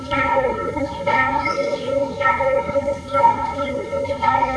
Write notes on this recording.
sound of a distant plane, birds, bells ringing (the church is on the right, on the top of a steep rocky hill)